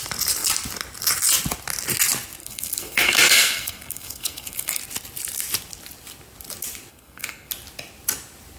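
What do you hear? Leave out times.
Slime being squeezed and scooped by hand out of the wells of a plastic palette tray: a dense run of small sticky crackles and clicks.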